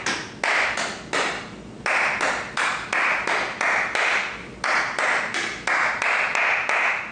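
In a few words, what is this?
hand clapping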